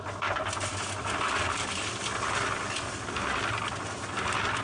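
Ozito electric cement mixer running with a steady low hum while dry concrete mix is poured from a bag into its drum onto water. The tumbling mix makes a gritty swish that swells about once a second, with small clicks and rattles.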